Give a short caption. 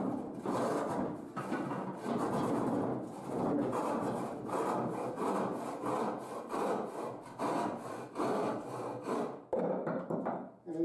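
Hand rip saw.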